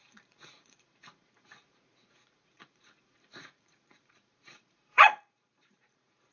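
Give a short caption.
Two corgis play-fighting with their mouths: a run of short, breathy huffs and mouth noises.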